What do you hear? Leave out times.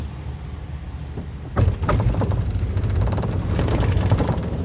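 Golf cart riding along with a steady low rumble.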